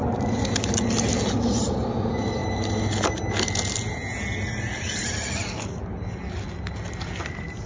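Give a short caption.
Traxxas TRX4M 1/18-scale RC crawler driving through grass and dry leaves.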